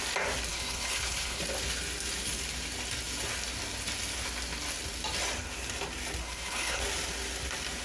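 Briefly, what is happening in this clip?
Skinless chicken drumsticks frying in vegetable oil, a steady sizzle as they brown, slowly dying down.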